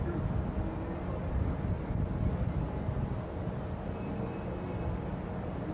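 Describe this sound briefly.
Outdoor camera audio dominated by a steady, uneven low rumble of wind buffeting the microphone, with a faint background haze.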